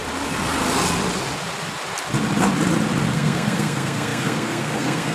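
A motor vehicle engine running steadily in the background, its hum coming in suddenly about halfway through, with a few light clicks near the same moment.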